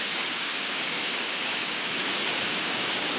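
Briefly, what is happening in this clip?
Ocean surf breaking and washing up a beach: a steady rush of waves.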